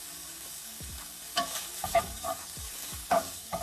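Drained ground chicken sizzling steadily in a nonstick skillet. From about one and a half seconds in, a wooden spoon stirs it, knocking sharply against the pan several times over the sizzle.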